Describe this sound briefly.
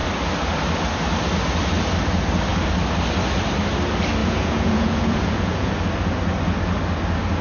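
Steady low rumble of a distant freight train's diesel locomotives approaching, under an even rushing hiss.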